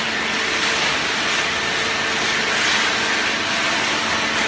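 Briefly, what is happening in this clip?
Fully automatic horizontal hydraulic cardboard baler running: a steady machine hum of several held tones over even mechanical noise.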